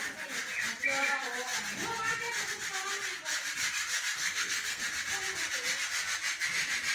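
Rapid back-and-forth rubbing strokes by hand against a plaster ceiling, about five strokes a second, with a steady scratchy hiss. It stops abruptly near the end.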